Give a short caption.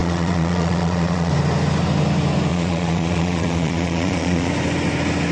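Diesel engine of a Shantui SD16 crawler bulldozer running steadily under load as it pushes a pile of soil, growing louder as it comes closer.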